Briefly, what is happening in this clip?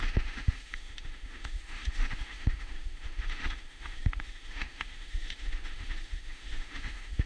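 Mountain bike rolling along a dirt singletrack trail: tyre noise over the ground, with frequent irregular knocks and rattles as it goes over bumps.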